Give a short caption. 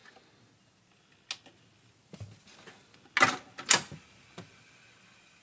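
Plastic clicks, clacks and rattles of a cassette being loaded into a Sony three-head cassette deck: the cassette door is opened, the tape pushed into the holder and the door and transport buttons pressed.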